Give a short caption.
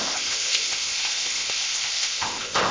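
Sausage slices frying in hot oil in a non-stick wok.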